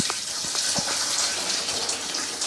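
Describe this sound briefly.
Hot cooking water being poured off boiled instant noodles into a sink, splashing steadily in spells.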